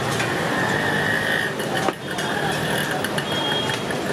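Steady street traffic noise with a few faint high horn-like tones, broken by two sharp clicks.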